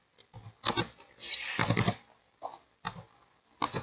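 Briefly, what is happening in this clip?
Computer keyboard typing: irregular bursts of sharp keystroke clicks as a word is typed.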